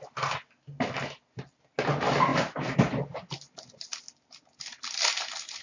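Plastic wrapping on a pack of hockey cards being torn open and crinkled by hand, in irregular crackly bursts with a longer stretch of tearing about one and a half seconds in and more near the end.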